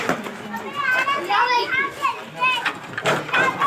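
Children talking and calling out over one another in high-pitched voices.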